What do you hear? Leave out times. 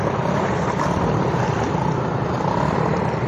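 A vehicle's engine running steadily as it moves through a flooded street, mixed with the wash of water.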